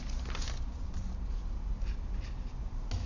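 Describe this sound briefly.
Room tone through a meeting microphone: a steady low hum with a few faint clicks and small handling sounds.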